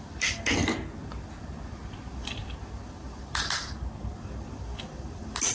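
A few small, sharp clicks against near silence: the learning button on a 12 V 433 MHz relay receiver board pressed, the key-fob remote's button pressed, and the board's relay switching as it turns the LED lamp on. Two clicks come close together about half a second in, another a few seconds later, and the sharpest near the end.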